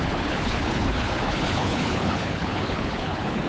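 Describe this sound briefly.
Rushing, churning water as jet-ski ride gondolas plough through a water basin at speed, throwing up spray, with wind buffeting the microphone.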